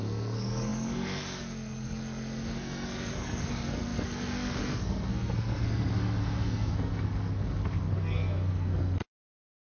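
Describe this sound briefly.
Turbocharged Coyote V8 in a Ford F-150 Lightning pickup, heard from inside the cab under hard acceleration. The engine pitch climbs in two long pulls, each falling back at a shift.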